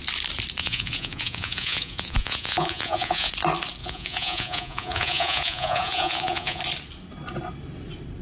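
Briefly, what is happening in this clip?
Foil-lined plastic wrapper of a Candyman chocolate stick being torn open and crinkled by hand.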